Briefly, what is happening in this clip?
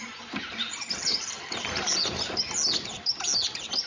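A flock of star finches calling in their aviary: many short, high chirps overlapping throughout.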